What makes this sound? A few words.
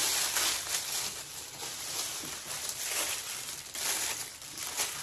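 packing wrap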